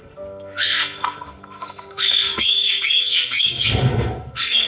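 White-bellied caiques squawking: one harsh call about half a second in, then a rapid run of harsh squawks, about three a second, from about one and a half seconds in. A brief low flutter of wingbeats comes about three and a half seconds in as a bird flies.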